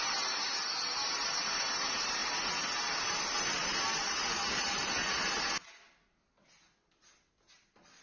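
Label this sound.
power tool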